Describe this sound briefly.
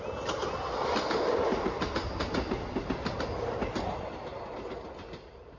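A Class 158 diesel multiple unit passing over a level crossing.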